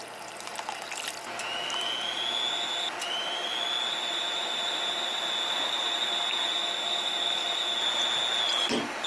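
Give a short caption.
A pot of bulgogi broth heating, with a steady noisy bubbling hiss that slowly grows louder.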